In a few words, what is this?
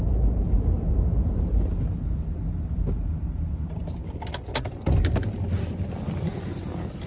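truck, cookware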